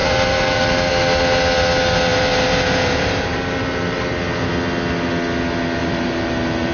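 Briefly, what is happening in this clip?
Onboard sound of Mercedes Formula 1 cars' turbocharged V6 hybrid engines at full throttle on a qualifying lap, two laps' sound overlaid.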